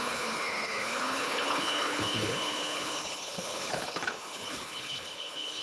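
Electric hand mixer switched on and running, its wire beaters whipping double cream in a ceramic bowl. The motor whine starts suddenly, dips slightly in pitch, then settles to a steady tone from about one and a half seconds in.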